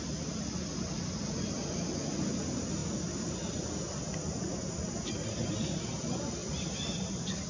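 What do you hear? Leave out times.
Steady high-pitched drone of an insect chorus.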